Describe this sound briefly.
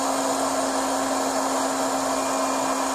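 Łucznik hot-air popcorn maker running with a steady fan hum, heating up before the kernels start to pop.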